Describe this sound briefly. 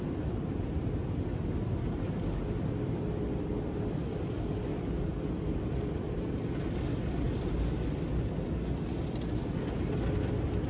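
Automatic car wash heard from inside the car: a steady, loud rush of water spray and spinning brushes and cloth strips scrubbing over the windshield and body. A faint machinery hum comes and goes under it.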